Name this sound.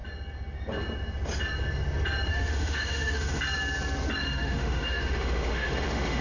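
train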